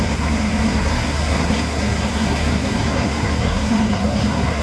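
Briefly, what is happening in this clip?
Steady hum of the power unit of a Holland mobile flash butt welding rig, running evenly.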